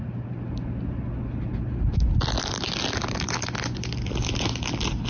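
Clear plastic bags holding nail gel tubes crinkling as they are handled, starting about two seconds in as a dense run of small crackles.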